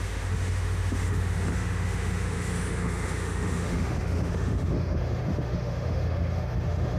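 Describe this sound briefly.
Boat engine running with a steady low drone, under wind buffeting the microphone and rushing water.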